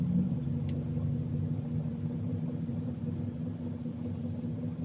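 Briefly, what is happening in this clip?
A steady low mechanical hum made of several fixed tones, with a few faint clicks.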